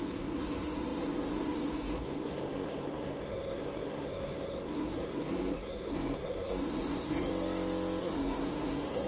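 Air compressor running steadily to feed a spray gun for PU polish: a constant hum of several steady tones with an even hiss of air over it.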